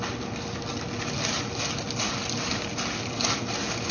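Disposable plastic glove crinkling and rice squishing as a gloved hand kneads and mixes rice with spicy pork cartilage in a cast iron skillet, faint soft crackles over a steady low hum.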